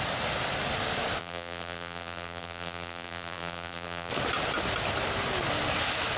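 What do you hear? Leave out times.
Metal spatula knocking and clacking against a wok as water lily stems are tossed, in separate sharp strokes.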